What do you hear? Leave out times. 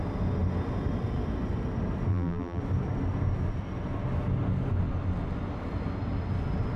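Steady, deep, muffled rumble of underwater pool ambience, with faint thin high tones above it and no distinct events.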